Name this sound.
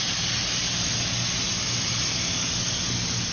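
propane gas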